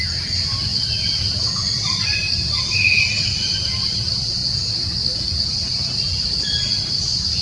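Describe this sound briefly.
Insects trilling in one unbroken high note, with short bird chirps scattered throughout and a steady low rumble underneath.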